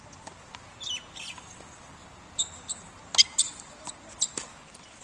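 Tennis rally on a hard court: tennis shoes squeak on the court surface in short high chirps, among sharp knocks of racket strikes and ball bounces. The loudest knock comes about three and a half seconds in.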